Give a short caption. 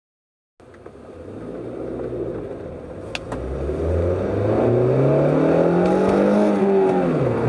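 Honda i-VTEC four-cylinder engine, heard from inside the cabin, driven hard at high revs through a manual gearbox.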